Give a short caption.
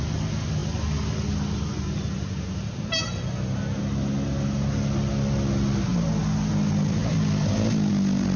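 A motor vehicle engine running, its pitch slowly rising and falling.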